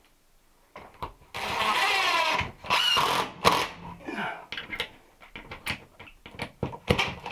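Cordless drill/driver running in short spurts as it drives the screws of a ceiling electrical box, drawing the box's clamps up tight. There are three longer runs and several brief bursts, with small clicks and knocks between them.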